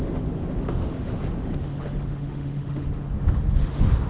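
Wind buffeting the microphone on a bass boat, with choppy water against the hull. A steady low hum comes in about two seconds in, typical of the bow-mounted electric trolling motor holding the boat over a brush pile.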